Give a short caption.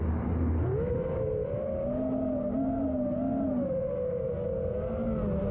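FPV quadcopter's motors and propellers whining. The pitch wavers up and down with the throttle.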